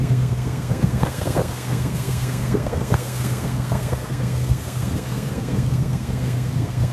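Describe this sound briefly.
Motorboat engine running steadily at cruising speed with a constant low hum, water rushing and slapping against the hull, and wind buffeting the microphone.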